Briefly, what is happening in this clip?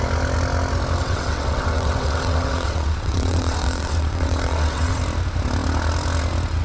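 Can-Am Outlander 1000 ATV's V-twin engine running steadily at low revs.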